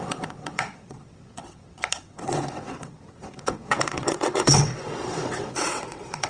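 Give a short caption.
A cardboard shipping box being torn open and unfolded by hand, with rustling, scraping and tearing of the cardboard and a few sharp knocks as the box and the plastic-wrapped phone box inside are handled.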